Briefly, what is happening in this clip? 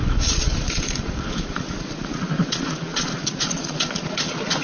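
Stream water running steadily over rocks.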